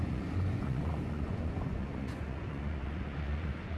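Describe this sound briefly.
Wind buffeting the microphone in a low, unsteady rumble, rising and falling in gusts.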